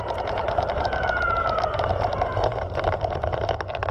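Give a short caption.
Evolve Carbon GT electric skateboard rolling over asphalt: a steady rough wheel rumble with many small clicks and ticks from grit and cracks.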